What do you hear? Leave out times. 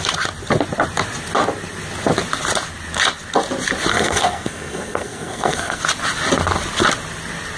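Paper rustling and crinkling as hands handle a flyer and leaf through glossy catalogue pages, with many irregular short crackles and page flips.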